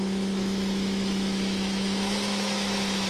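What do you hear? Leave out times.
John Deere pulling tractor's diesel engine running flat out under full load as it drags the weight-transfer sled.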